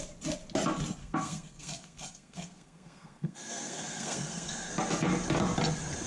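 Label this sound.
fish scaling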